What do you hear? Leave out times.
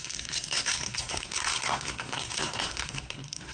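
The wrapper of a 2021 Topps baseball card pack crinkling and tearing as it is ripped open.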